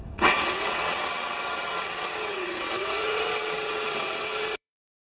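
Small corded electric chainsaw starting up about half a second in and running as it cuts bark off a log; its motor pitch sags and recovers as the chain bites into the wood. The sound cuts off abruptly near the end.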